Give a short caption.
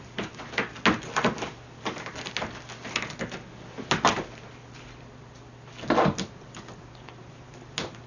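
A Munchkin cat's claws scraping and catching on a carpeted homemade scratching board as it climbs and grips the edge, in irregular scratches and knocks, with several louder scrapes spread through.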